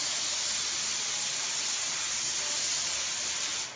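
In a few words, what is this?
spray gun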